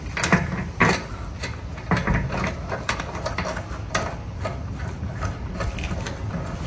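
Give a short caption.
Hand tools working on metal as a car's rear shock absorber is fitted: irregular clicks and light metallic taps.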